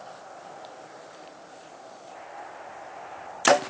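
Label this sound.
compound bow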